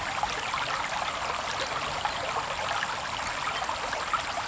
乾溪, 埔里鎮成功里 - Flow sound
Stream, River scarce flow
Zoom H2n MS+XY
26 April 2016, 12:50